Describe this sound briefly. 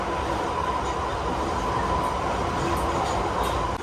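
London Underground train running, heard from inside the carriage: a steady rumble and rattle.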